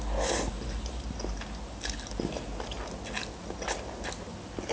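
Close-miked eating of instant noodles: slurping a forkful, then soft wet chewing with small mouth clicks.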